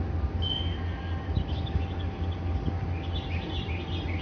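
Small birds chirping in short, high bursts, a brief call about half a second in and a busier run of chirps in the last two seconds, over a steady low rumble.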